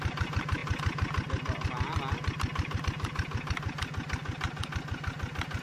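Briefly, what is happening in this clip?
Single-cylinder diesel engine of a small homemade tractor running with an even, rapid beat of firing pulses.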